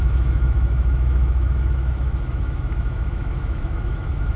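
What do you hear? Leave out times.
Cabin noise of a 2016 MCI D4500CT motor coach under way, running on its Cummins Westport ISX12-G natural-gas engine: a continuous low rumble of engine and road that swells and eases, with a steady whine above it.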